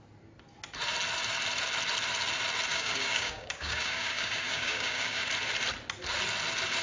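Small DC gear motors of a homemade RC car running, driving its wheels. The noise starts about half a second in and breaks off briefly twice, about three and a half and six seconds in.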